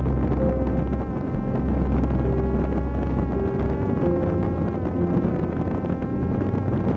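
Electric motor and pusher propeller of a Parrot Disco fixed-wing drone whining steadily in cruise flight, a buzzing drone whose pitch wavers slightly.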